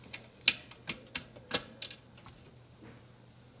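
A handful of faint, sharp metallic clicks and ticks, the clearest a little under a second in, as a Phillips screwdriver backs out the grounding-wire screw on a dishwasher's electrical box and the freed wire is handled.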